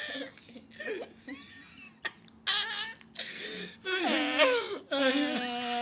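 A boy laughing and shrieking, with long, wavering drawn-out yells in the second half.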